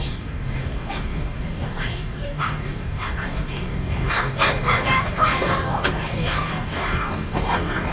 鳳雛公園, Da’an Dist. - Children in playground
Children in playground, Traffic Sound, in the Park
Sony PCM D50+ Soundman OKM II